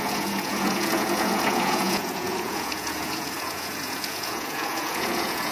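Jet of water from a garden hose spraying against a car's side panel and wheel, a steady spattering hiss that drops a little in level about one and a half seconds in.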